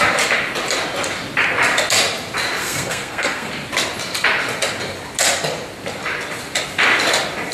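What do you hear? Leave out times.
Sharp wooden clicks and knocks of chess pieces being set down and chess clocks being pressed in blitz play, several loud ones at irregular intervals, over a steady hubbub of a busy playing hall.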